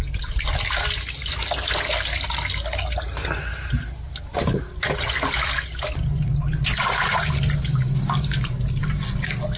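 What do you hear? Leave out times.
Water splashing and dripping as raw chicken pieces are rinsed by hand in a metal basin, with irregular sloshes and small knocks.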